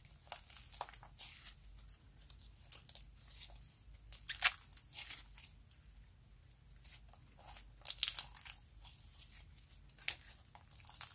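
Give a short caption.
Pink sequin-filled ("spangle") slime being stretched, folded and squeezed by hand, giving irregular sticky crackles and pops, some sharper and louder than others.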